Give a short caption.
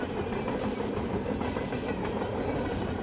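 Mixed manifest freight train passing close by at speed: steady rumble of the railcars' steel wheels on the rails with a running clickety-clack over the joints.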